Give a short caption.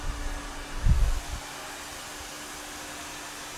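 Hand-held salon hair dryer blowing steadily, a broad hiss of air over a faint motor hum, as hair is blow-dried over a round brush.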